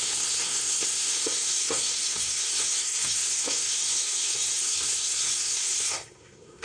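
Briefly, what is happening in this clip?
Long wooden pestle pounding raw cucumber chutney in a stone mortar.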